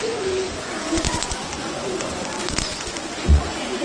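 Room noise in a hall between performances: scattered sharp clicks and knocks, faint low murmur, and a low thump about three and a half seconds in.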